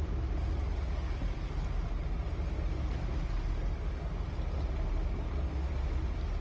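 A sport-fishing boat's engine running steadily under way, a low rumble mixed with wind and rushing water.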